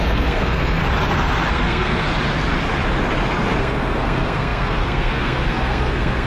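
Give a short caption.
Wind buffeting the microphone.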